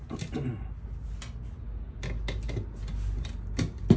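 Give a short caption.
Irregular small clicks, taps and knocks of screws, a screwdriver and the plastic and metal parts of a laser printer fuser unit being handled on a table, a few of them sharper knocks.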